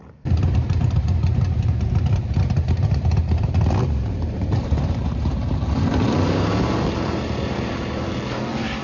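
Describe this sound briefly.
Drag race car engines revving and accelerating hard.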